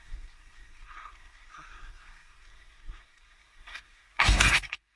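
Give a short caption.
Mountain bike ridden through deep mud and puddles: tyres squelching and splashing and the bike rattling over the ruts, with low wind buffeting on the helmet-camera microphone.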